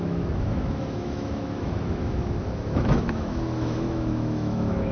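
Motorboat engine running at speed through river rapids over the rush of water, with a sudden loud thump about three seconds in, after which the engine note changes.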